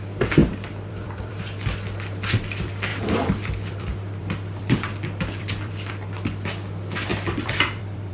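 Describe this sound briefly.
A puppy and a Rhodesian Ridgeback at play on a hard floor: irregular claw clicks and scuffles with brief dog barks and whimpers.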